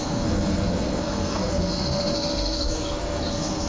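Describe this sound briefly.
Small songbirds singing: a string of short high chirps and whistles.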